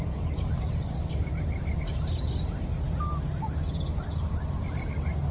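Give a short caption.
Outdoor ambience: a steady high-pitched drone and a low rumble.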